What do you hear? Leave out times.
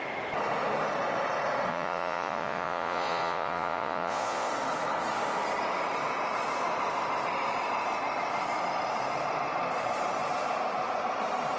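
Radio-controlled model trucks running.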